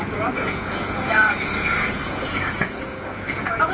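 Indistinct voices of people talking nearby, over a steady background hum.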